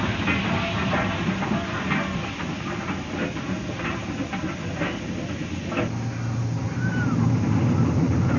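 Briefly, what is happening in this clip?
Union Pacific steam locomotive whistle sounding several notes at once in four blasts: long, long, short, long, the grade-crossing signal.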